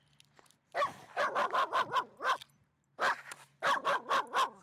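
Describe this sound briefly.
Three dogs barking very loud in quick, overlapping bursts.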